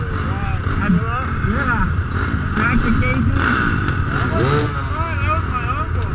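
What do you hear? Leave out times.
Indistinct talking of people close by, over a steady low rumble of dirt bike engines running.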